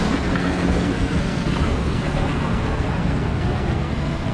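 Thin waterfall pouring from an artificial rock and splashing into a shallow pool: a steady rush of falling water.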